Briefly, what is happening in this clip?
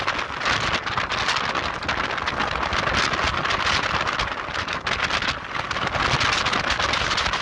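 Storm-force wind gusting to about 56 knots, buffeting the microphone.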